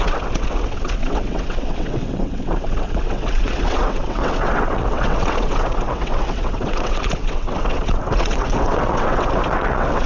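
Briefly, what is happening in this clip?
Mountain bike rolling fast down a gravel trail, heard from a rider-mounted camera: wind buffeting the microphone over the steady crunch of tyres on gravel, with frequent small clicks and rattles from the bike.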